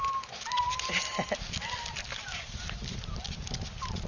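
Puppies whining and whimpering: a string of short, thin, high cries, one after another, some bending up or down in pitch.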